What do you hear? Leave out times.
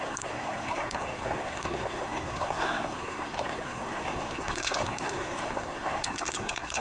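A shallow stream running steadily over rocks, with scattered small clicks as pearls are picked from an opened mussel and knock together in the hand.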